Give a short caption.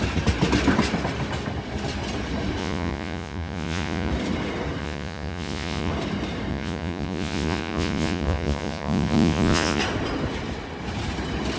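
Freight train of tank wagons rolling past close by, its wheels clattering over the rail joints in an irregular clickety-clack, with a few louder swells as wagons go by.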